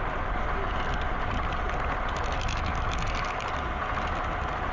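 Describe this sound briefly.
Steady rumble of a model train's wheels and drive running along the track, picked up by a camera riding on the train.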